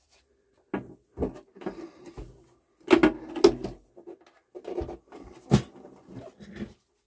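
Akai AP-001C turntable being handled and turned upside down on the workbench: a series of irregular knocks and clunks from its plinth, the loudest a little after three seconds in and again near six seconds.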